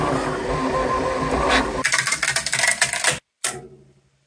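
Bambu Lab X1-Carbon 3D printer running, its motors making a steady whine with several held tones. About two seconds in, this gives way to a burst of rapid clicking and rattling that cuts off suddenly.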